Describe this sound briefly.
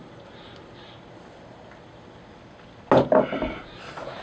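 A mug and other objects handled on a wooden table in a small, quiet room: scattered knocks and clinks.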